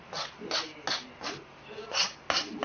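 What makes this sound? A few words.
knife sharpening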